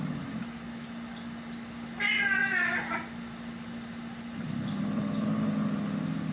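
Domestic cat growling low and possessively with a toy in its mouth, guarding it. About two seconds in comes a louder, higher, wavering yowl, then a second long low growl from about five to seven seconds.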